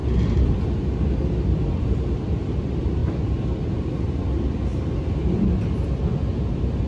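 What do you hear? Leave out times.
Alstom Movia R151 metro train running, heard from inside the carriage: a steady low rumble of wheels on rail with occasional knocks.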